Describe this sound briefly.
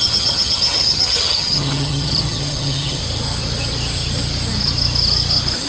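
Countryside ambience.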